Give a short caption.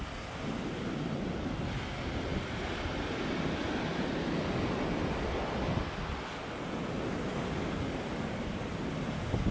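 Heavy sea surf breaking and washing over a rocky shore in rising and falling surges, with wind buffeting the microphone.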